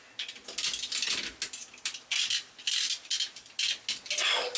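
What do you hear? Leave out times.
Hard plastic toy parts clicking and clacking irregularly as a DNA Design DK-20 upgrade-kit piece is pushed and twisted at different angles against a Transformers Studio Series Devastator figure. It is a very tight fit and does not go in.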